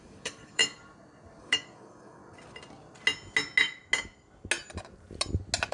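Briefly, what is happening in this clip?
Metal serving spoon clinking and tapping against a metal saucepan and a ceramic plate as green beans are scooped and dished out.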